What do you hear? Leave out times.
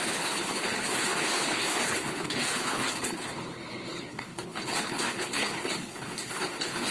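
Crumpled brown packing paper crinkling and rustling as a cat moves about on it inside a cardboard box.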